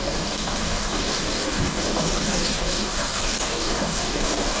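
Placki, dough fritters, frying in a pot with a steady soft sizzle and faint crackle.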